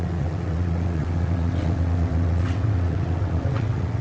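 Steady low mechanical hum of running machinery, such as ventilation, with a faint higher tone joining about a second in and dropping out near the end.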